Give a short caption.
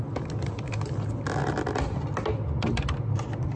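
Plastic snack bags crinkling and rustling as they are handled on a desk.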